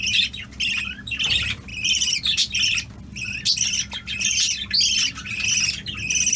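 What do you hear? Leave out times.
Budgerigars chattering in a continuous stream of rapid, high chirps and warbles.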